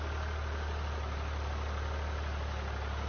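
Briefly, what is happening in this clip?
Ford 4610 tractor's three-cylinder 3.3-litre diesel engine running steadily under load while pulling a disc plough through the soil, a steady deep engine note.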